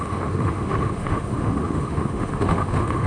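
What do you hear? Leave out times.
Bicycle rolling along a dirt and gravel trail: continuous tyre noise with many small rattles and clicks from the bike over the rough ground, and some wind on the microphone.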